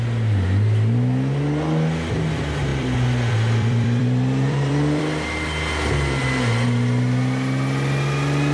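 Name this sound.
car engine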